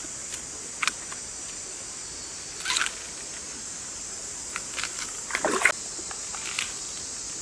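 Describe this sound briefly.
Steady high-pitched drone of forest insects, with scattered short splashes, knocks and taps of hands handling things on a wet rock at a stream's edge.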